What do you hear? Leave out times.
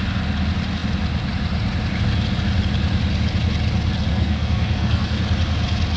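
Diesel-electric freight locomotives approaching, led by an EMD SD40-2 with its 16-cylinder two-stroke prime mover.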